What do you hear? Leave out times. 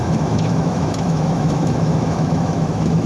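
Steady in-cabin noise of a car driving: engine and road noise with a constant low hum.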